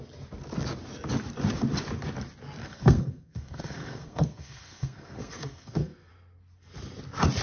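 Cardboard scraping and rubbing as a large LEGO set box is slid out of its cardboard shipping carton, with scattered knocks and one louder thump about two and a half seconds in.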